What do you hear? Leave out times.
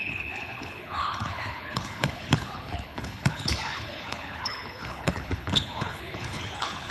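A futsal ball being kicked and bouncing on a wooden gym floor.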